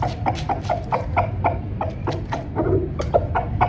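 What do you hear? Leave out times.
Chickens clucking.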